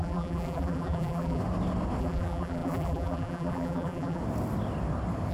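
Muscovy ducklings peeping faintly, a short falling peep about every two-thirds of a second, over a steady low rumble.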